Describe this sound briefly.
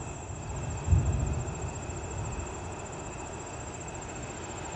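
Thunder rumbling over a steady outdoor hiss.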